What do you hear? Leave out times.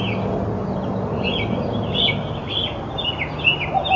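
Northern mockingbird singing: a long run of varied high phrases, each repeated a few times before it switches to a new one.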